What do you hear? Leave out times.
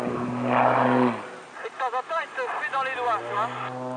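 Extra 300L aerobatic plane's six-cylinder Lycoming piston engine and propeller droning steadily overhead, pitch shifting slightly.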